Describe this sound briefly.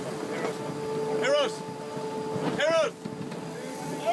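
A steady hum and the rush of wind and water on the deck of a racing sailing yacht under way, broken by three short shouted calls from the crew.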